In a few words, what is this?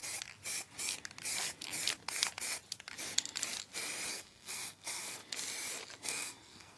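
spray paint can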